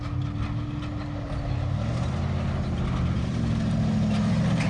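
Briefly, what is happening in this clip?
Off-road race vehicle's engine running hard, its pitch rising and falling with the throttle.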